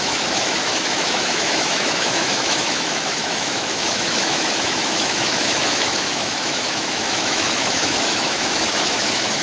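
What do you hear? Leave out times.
Heavy rain pouring steadily onto a paved street, a continuous hiss.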